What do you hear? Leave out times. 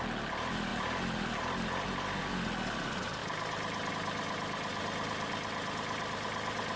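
John Deere 2032R compact tractor's three-cylinder diesel engine idling steadily just after being started, running on freshly changed oil, with a few slight shifts in tone.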